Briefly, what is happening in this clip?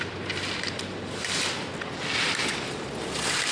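Wind buffeting an outdoor microphone.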